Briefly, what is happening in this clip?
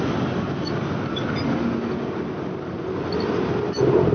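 Steady rumble of street traffic from a busy road, with a few faint clinks of a spoon and fork against a ceramic soup bowl.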